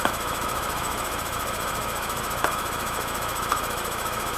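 Steady background hiss and hum with a faint constant whine, broken by three faint short clicks spaced one to two seconds apart.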